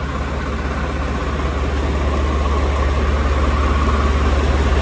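Swaraj 855 tractor's diesel engine idling steadily with a low, even running note, growing gradually louder.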